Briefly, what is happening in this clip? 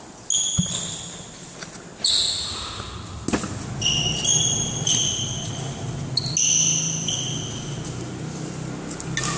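Badminton rally.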